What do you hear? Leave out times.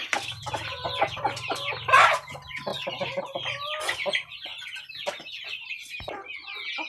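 Native village chickens (ayam kampung) clucking as they peck at feed in a trough.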